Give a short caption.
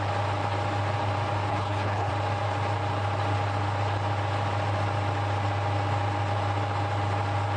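Harrison L5 metal lathe running at a steady spindle speed during a turning pass on bar stock, with a steady whine from its drive.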